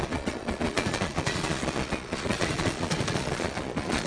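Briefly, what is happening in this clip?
Passenger train cars rolling past close by: a loud, steady rumble of wheels on rail with constant clattering over joints.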